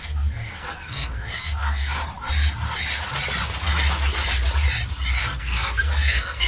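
A Muscovy duck bathing in a tub of water: a rapid run of rasping, splashing noises, over an uneven low rumble.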